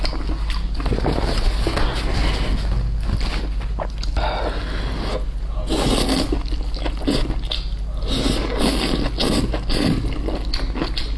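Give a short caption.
Close-miked eating sounds: wide flat noodles in sauce slurped up in several loud bursts, with wet chewing, smacking and mouth clicks between them.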